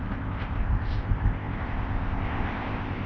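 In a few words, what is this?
traffic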